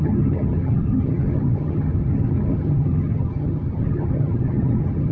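Road noise inside a car at highway speed: a steady low rumble.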